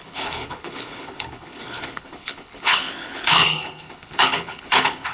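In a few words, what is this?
espresso machine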